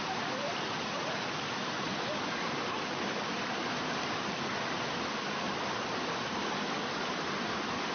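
Steady, even rushing of a waterfall's falling and flowing water.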